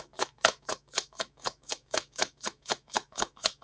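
Deck of tarot cards being shuffled by hand: an even, rhythmic run of card slaps, about four a second.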